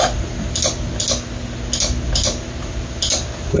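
Computer mouse clicking: a series of faint, irregularly spaced clicks as options are picked in the software.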